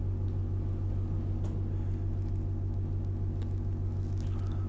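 Steady low hum with no change in level, with a few faint small ticks of water from a gloved hand resting in a bowl of water.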